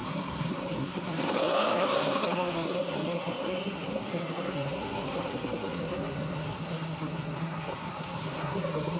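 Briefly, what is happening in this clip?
2002 Pontiac Trans Am WS6's LS1 V8.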